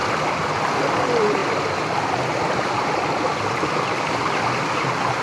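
Muddy pond water gushing out of a drain outlet under good pressure and churning into a shallow concrete channel: a steady rushing and splashing of water.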